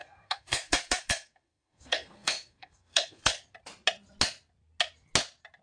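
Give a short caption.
Hammer blows on a homemade rivet punch, setting the rivets that hold a new lining onto a truck brake shoe. About twenty sharp metal-on-metal strikes come at an uneven pace, some in quick runs of three or four.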